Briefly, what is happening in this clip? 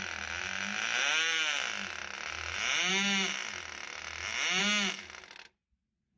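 Cox Medallion .049 two-stroke glow engine on a small free-flight model running at high speed.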